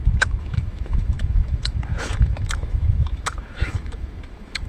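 Biting and wet chewing of ripe mango flesh: irregular smacking clicks with a couple of longer slurping sounds, over a low steady rumble.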